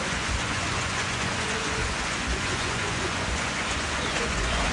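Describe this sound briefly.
A steady, even hiss like falling rain.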